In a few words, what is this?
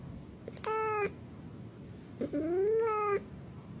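cat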